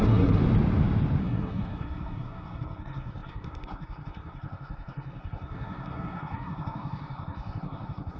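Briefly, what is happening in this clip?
Motorcycle slowing to a stop.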